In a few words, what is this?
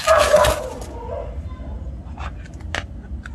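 dog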